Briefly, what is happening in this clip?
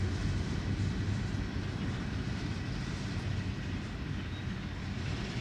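Empty steel gondola cars of a freight train rolling past on the rails: a steady rumble of wheels on track with a faint high squeal.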